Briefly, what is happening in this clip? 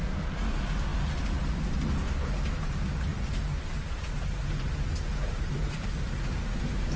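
Steady rain falling, an even hiss over a constant low rumble.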